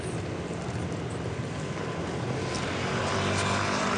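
A vehicle engine's steady low drone over outdoor urban background noise, growing gradually louder.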